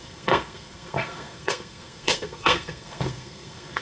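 Handling at a fly-tying bench: about six short, sharp clicks and taps, unevenly spaced, the loudest about two-thirds of the way through.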